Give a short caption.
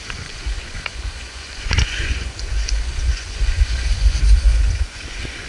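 Wind buffeting the camera's microphone, a low rumble that swells and drops, with a few short clicks and knocks.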